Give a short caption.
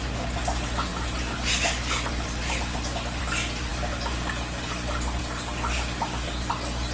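Aquarium water trickling and bubbling with small irregular drips and splashes, over a steady low hum.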